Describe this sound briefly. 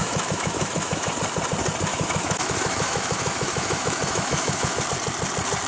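Vintage stationary engines running with a steady, rapid firing beat.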